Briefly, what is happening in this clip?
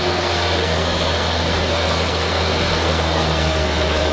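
Table saw running steadily while a lacewood board is pushed through the blade, the blade taking only a thin shaving off the board's edge.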